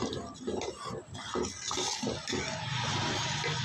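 A metal ladle stirring thick, cooked-down kheer in a steel pot, with repeated short strokes scraping the pot's sides and bottom. A low steady hum runs under the strokes in the second half.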